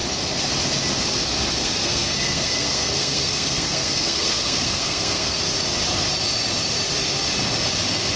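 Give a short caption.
Freight cars rolling past on a sharp curve: a steady rumble and rattle of wheels on rail.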